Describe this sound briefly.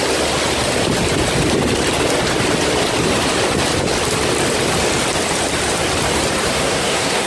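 Heavy rain pouring steadily onto wet paving and a shelter roof, with runoff streaming off the roof edge.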